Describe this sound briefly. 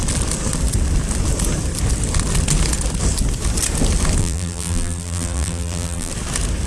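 Wind buffeting the microphone of a handlebar-mounted camera on a mountain bike speeding down a dirt trail, with steady tyre noise and frequent rattling clicks from the bike over the bumps.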